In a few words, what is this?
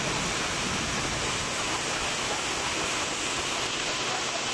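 rain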